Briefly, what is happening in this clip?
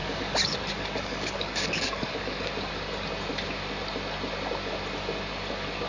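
Steady bubbling and trickling of aquarium water.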